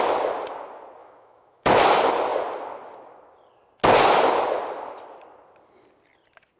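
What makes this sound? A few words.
pistol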